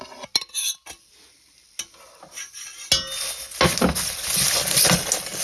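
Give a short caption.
A metal spoon stirring caramel-coated popcorn in a stainless steel bowl: crunchy rustling of the popcorn with clinks and scrapes of the spoon against the bowl.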